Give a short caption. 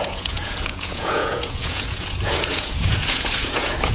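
Mountain bike trail riding: tyres rolling over dirt and dry fall leaves.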